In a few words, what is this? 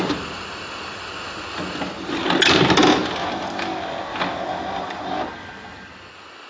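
VCR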